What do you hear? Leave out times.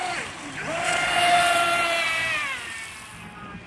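Joysway Bullet RC speedboat's water-cooled 2815 1900KV brushless outrunner motor whining at high throttle on a 4S LiPo, a high-pitched stack of tones.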